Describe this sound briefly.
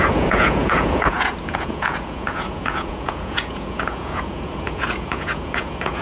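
Thin plastic takeaway food tray crackling and clicking as it is held tipped up to the mouth to eat from.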